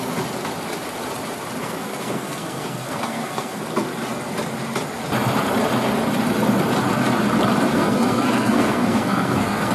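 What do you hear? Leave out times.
Hornby OO gauge model train, a GWR Holden 101 class 0-4-0 tank locomotive pulling wagons, running along the track with a steady mechanical running noise.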